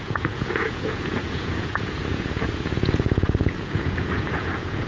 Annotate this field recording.
underwater sound flow in river Sventoji. hydrophone recording.